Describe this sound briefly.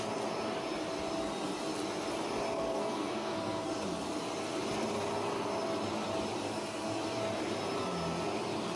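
Upright vacuum cleaner running while being pushed over rug and carpet: a steady motor hum with a whine.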